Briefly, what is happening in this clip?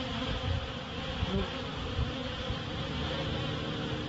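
Honeybees buzzing steadily around the entrance of a wooden hive.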